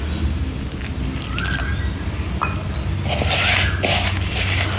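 A hand mixing and kneading wheat flour dough in a plastic bowl: quiet, soft squishing and crumbly rubbing as water is worked into still-lumpy flour, louder from about three seconds in. A faint low hum runs underneath.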